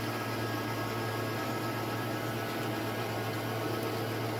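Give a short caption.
Tractor engine running steadily under load, heard from inside the cab while it pulls a rotary seedbed harrow through field soil.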